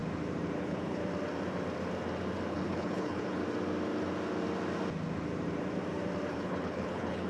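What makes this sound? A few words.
vehicle interior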